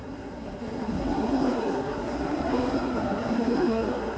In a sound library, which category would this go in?
Sound effects > Vehicles